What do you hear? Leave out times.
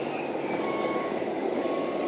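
Sound modules of radio-controlled model trucks playing a steady diesel-truck running sound as the trucks drive past, with a few short faint beeps.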